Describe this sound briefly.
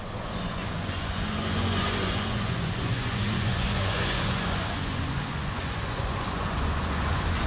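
Road traffic passing close by.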